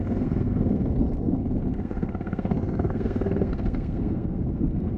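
Motorcycle engine running steadily with a rapid, even pulsing as the bike rides along a dirt road.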